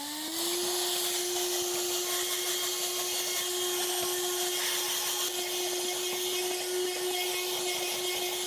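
MECO cordless handheld vacuum cleaner motor spinning up, then running with a steady whine and rushing air as it sucks crumbs off carpet, winding down shortly before the end.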